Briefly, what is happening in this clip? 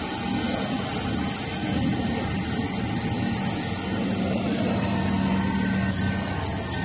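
Richpeace large-format precision sewing machine running, its gantry-mounted sewing head stitching as it travels over the frame: a steady mechanical running noise with a constant low hum.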